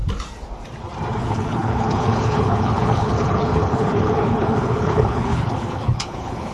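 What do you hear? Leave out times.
Water boiling inside an Indesit washing machine's drum, a steady bubbling rumble.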